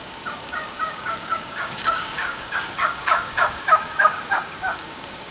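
Wild turkey calling: a run of about twenty short notes, roughly four or five a second, growing louder midway and stopping about five seconds in. A sharp click comes at the very start.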